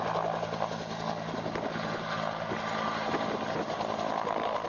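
Bell UH-1 Huey helicopter in flight, the steady beat of its two-blade main rotor over turbine noise.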